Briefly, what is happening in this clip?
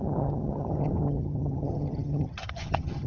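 Wind rumbling on an action camera's microphone.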